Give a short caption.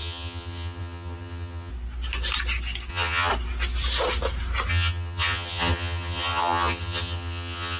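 Pages of a large photobook being turned by hand: faint, intermittent paper rustles and swishes with soft taps as each page is handled and laid flat, over a low steady hum.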